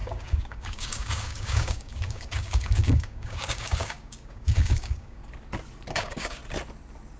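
A box of baseball cards and its packs being opened and handled: irregular crinkling and rustling of cardboard and wrappers, with dull low bumps against the table.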